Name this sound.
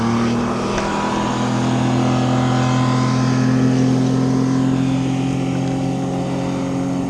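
motorboat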